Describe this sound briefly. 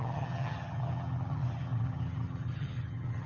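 Airbus A320 jet engines running at idle as the airliner taxis past: a steady low hum under a rushing jet noise.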